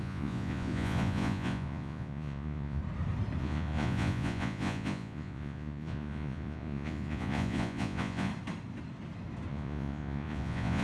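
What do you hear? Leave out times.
Double-stack intermodal container train rolling past: a steady low rumble of wheels on rail.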